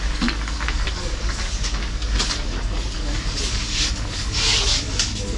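Busy supermarket aisle heard from a carried camera: a steady low rumble under scattered clicks and rustles, with faint voices of shoppers.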